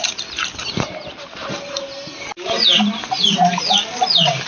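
Chickens clucking, with a run of high, falling chirps about three a second, starting about halfway through after a couple of sharp knocks.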